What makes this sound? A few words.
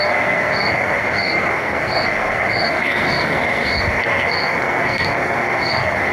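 chirping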